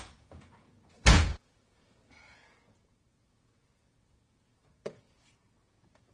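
A room door slammed shut: one loud, sharp bang about a second in. A small faint knock follows near the end.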